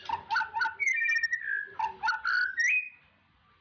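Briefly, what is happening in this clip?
White-rumped shama singing.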